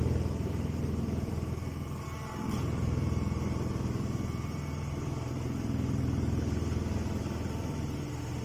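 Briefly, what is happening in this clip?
Hydraulic straw baler running: a steady low machine hum.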